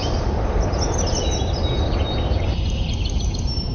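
Outdoor ambience: a steady low rumble with small birds chirping faintly and high, plus a thin whistled note near the end.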